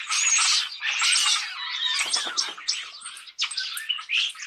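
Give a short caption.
A flock of European starlings calling together: a dense, unbroken chatter of whistles, clicks and chirps, with wings flapping as birds come and go.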